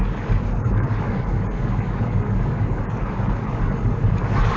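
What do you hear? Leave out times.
Car engine and road noise heard from inside the moving car, a steady low hum, with a few brief hissing swells.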